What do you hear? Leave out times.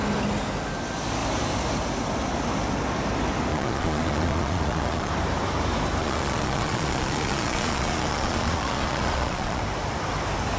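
Heavy diesel lorries manoeuvring at low speed: engines running and tyres rolling, with the sound changing abruptly a few times as different trucks pass.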